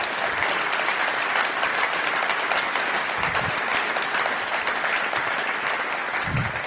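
Audience applauding: many hands clapping in a steady, dense clatter that starts to die away near the end.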